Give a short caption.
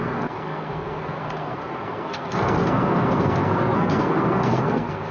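Steady road, tyre and engine noise inside a car's cabin cruising at highway speed.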